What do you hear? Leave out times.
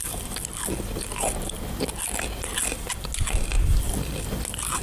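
Close-up crunching and chewing of crispy fried potato fries, eaten by hand. Crackling bites come in several spells, with quieter chewing between them.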